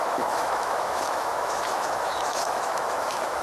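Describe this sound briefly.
Footsteps walking on a hard path, a scatter of faint clicks over a steady hiss.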